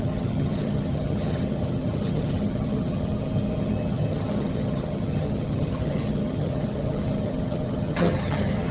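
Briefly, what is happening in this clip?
Inside an East-West Line MRT train running between stations.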